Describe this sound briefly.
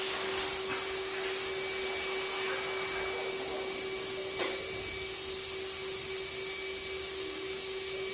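Steady machine hum: one constant mid-pitched tone with a fainter high whine over a hiss, unchanging throughout.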